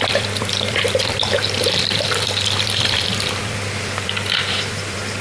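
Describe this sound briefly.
Water being poured from a plastic bottle into a plastic container, faint.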